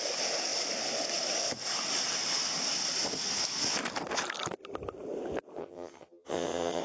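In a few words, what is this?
surf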